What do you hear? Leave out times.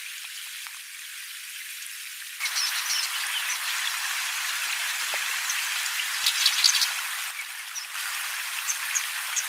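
Shallow water lapping and trickling among shoreline stones.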